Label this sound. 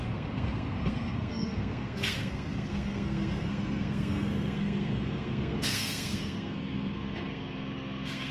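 train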